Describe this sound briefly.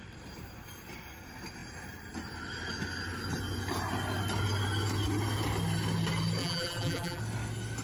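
Hi-rail pickup truck driving along the railroad track, getting louder as it passes close by and fading as it moves away, with a steady low hum and a few clicks of its wheels over the rail joints.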